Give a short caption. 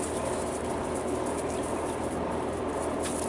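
Australian Shepherd puppies scuffling and play-wrestling on gravel: many short, sharp high clicks and scratches over a steady background hiss.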